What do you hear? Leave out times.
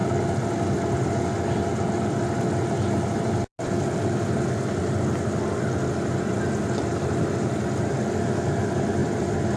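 Yardlong beans simmering in sauce in a wok on a gas stove, under a steady mechanical hum, broken by three brief dropouts.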